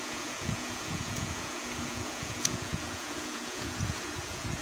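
Steady, fan-like background whir with an uneven low rumble and a faint steady hum, with one light knock near the end. The soldering makes no distinct sound of its own.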